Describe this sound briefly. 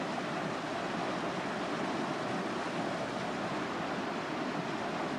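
Fast-flowing mountain river rushing over rocks in white-water rapids.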